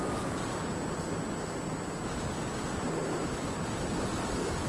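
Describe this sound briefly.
RC model airplane's motor and propeller running in flight, heard from a camera on the plane: a steady whining tone under heavy wind noise on the microphone.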